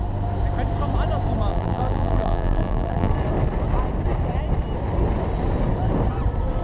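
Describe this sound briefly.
Mondial Turbine thrill ride in full motion, heard from the rider's seat: a steady machine hum from the ride's drive under rushing air, swelling and dipping a few times as the arm swings around.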